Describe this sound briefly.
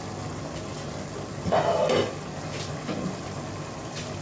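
A cooking utensil clinking and scraping against a pan as food is stirred, with a faint sizzle.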